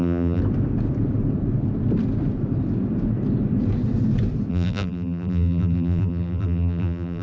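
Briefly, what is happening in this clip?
Car driving.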